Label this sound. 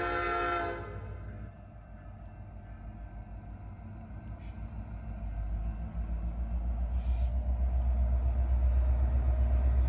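freight train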